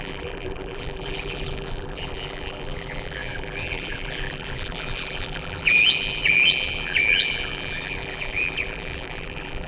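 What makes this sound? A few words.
birds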